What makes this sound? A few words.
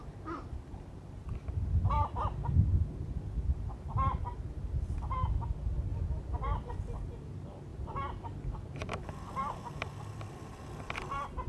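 chicken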